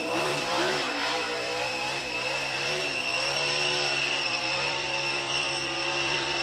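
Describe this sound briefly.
NASCAR stock car's V8 engine running hard.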